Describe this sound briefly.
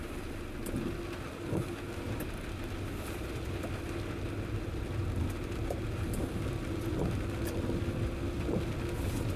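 Car driving in monsoon rain: a steady engine and road hum that grows gradually louder as it goes, with irregular sharp taps of raindrops on the car.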